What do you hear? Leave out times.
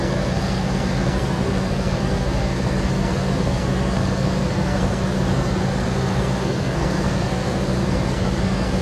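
Stationary diesel passenger train idling: a steady low engine hum.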